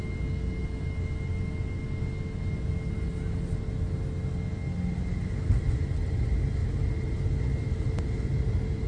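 Jet airliner heard from inside the cabin on the runway: a steady low engine rumble with a steady whine above it, growing slightly louder.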